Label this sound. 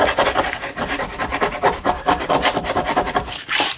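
scratching paper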